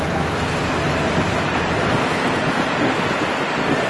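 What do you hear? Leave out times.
Wind blowing across the microphone: a steady, even rushing noise with no distinct events.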